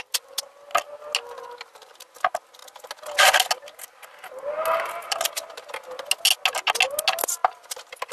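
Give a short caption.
Wooden blocks and loose hardware handled and set down on a workbench, giving scattered knocks and clicks.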